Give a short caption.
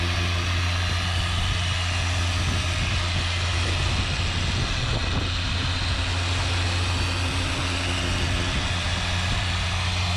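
Dual action polisher with a foam pad running at a raised speed setting, buffing finishing polish into boat gelcoat: a steady electric-motor hum whose higher tones waver slightly in pitch.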